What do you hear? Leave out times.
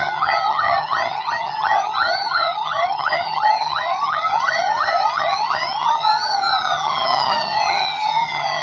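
Several emergency-vehicle sirens sounding at once from passing fire-rescue pickups and fire trucks.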